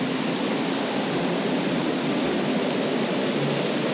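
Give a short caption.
Steady rushing of a small waterfall pouring into a fast-flowing river.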